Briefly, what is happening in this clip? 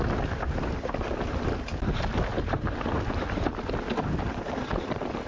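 Wind rushing over the microphone while riding an electric mountain bike down a trail, with constant rattling and knocks from the bike over the rough ground.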